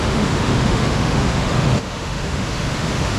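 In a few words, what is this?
waterfall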